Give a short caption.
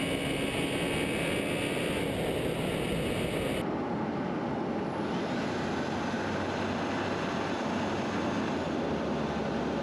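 A vehicle driving along a paved road: steady engine, tyre and wind noise, with a faint engine note slowly rising in pitch as it picks up speed.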